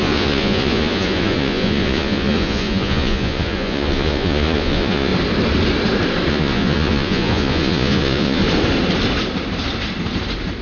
Poznan, Jana III Sobieskiego housing estate - building 21
(binaural) evening wander around vast housing estate. in front of building 21. it's warm. people sit on benches and echos of their conversations reverberate off the sides of high buildings. different sounds can be heard form the myriad of windows. coughs, groans, laughs, talks, radios. passing by a broken intercom. at the end of the recording i'm crossing a street and walk into a fright train that passes about two meters in front of me. (sony d50 + luhd pm01bin)